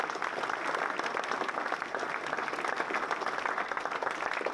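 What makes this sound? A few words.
applause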